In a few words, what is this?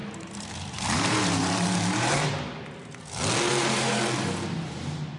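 monster truck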